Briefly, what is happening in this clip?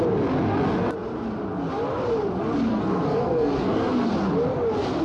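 Several race car engines revving together, throttles blipped up and down over and over so that their pitches rise and fall across one another.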